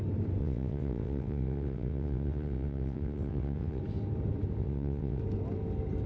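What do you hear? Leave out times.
Steady low cabin rumble of an Airbus A320neo rolling along the runway after touchdown, with no reverse thrust, carrying a faint steady whine. The rumble eases slightly as the aircraft slows.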